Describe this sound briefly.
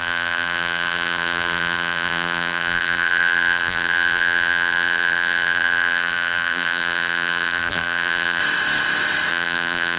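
A few light clicks of small metal parts being handled.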